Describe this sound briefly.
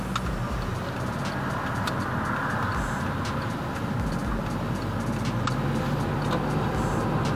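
Car running on the road, heard from inside the cabin: the engine note rises in pitch as the car picks up speed after a turn, over a bed of tyre and road noise that slowly grows louder.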